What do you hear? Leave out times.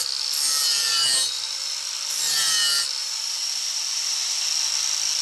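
Angle grinder with a flap disc sharpening the edge of a steel mower blade held in a vise.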